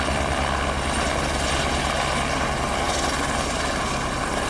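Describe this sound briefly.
Airbus (Helibras) AS350 Esquilo police helicopter hovering low just after lift-off: a steady, loud chop of the main rotor blades under the turbine's even whine.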